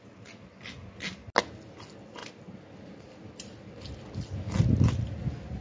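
Wet scraping and squishing as a knife scrapes the raw flesh of a small mackerel off its backbone. There is a sharp click about a second in, and a duller low bump near four and a half seconds in.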